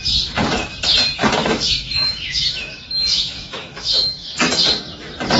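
Small birds chirping over and over, each call a short falling chirp, with several sharp knocks in between.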